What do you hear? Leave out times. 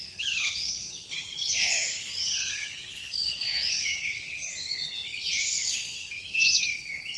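Several birds calling, with many short high-pitched chirps and whistles throughout.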